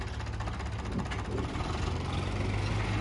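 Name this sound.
backhoe loader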